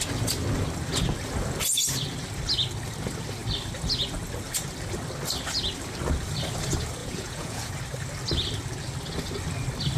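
Water sloshing and scraping as a long-handled cleaning tool is worked around the floor of an inflatable hot tub, with a sharp noisy burst about one and a half seconds in and a run of clicks and scrapes near the end. Small birds chirp throughout.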